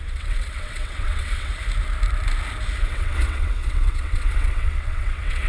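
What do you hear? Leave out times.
Wind buffeting an action camera's microphone during a snowboard run.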